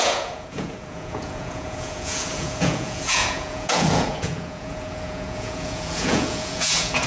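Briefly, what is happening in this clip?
Steel drywall taping knife scraping joint compound along drywall inside corners in short, irregular strokes, with sharp knocks of metal tool on metal as the knife is loaded and wiped on the mud pan.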